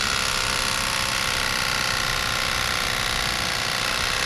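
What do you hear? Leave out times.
Electric fillet knife running steadily as it cuts through a fish.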